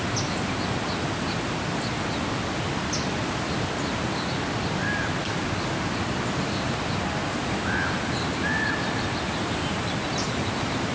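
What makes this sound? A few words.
ambience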